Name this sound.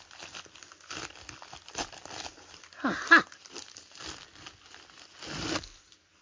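bubble mailer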